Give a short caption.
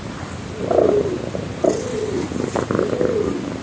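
A domestic cat purring softly and steadily, close to the microphone.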